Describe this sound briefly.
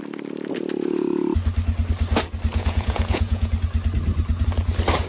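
1997 Polaris Sportsman 500 ATV's single-cylinder four-stroke engine being started.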